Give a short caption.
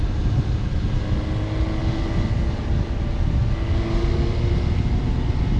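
Vehicle engine under way. Its pitch holds steady.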